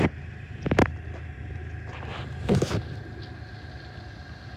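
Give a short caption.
Steady low engine hum.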